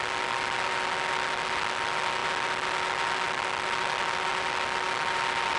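Electric motor and propeller of an FPV model plane running at steady cruise power: an even hiss with a constant whine that holds at one pitch throughout.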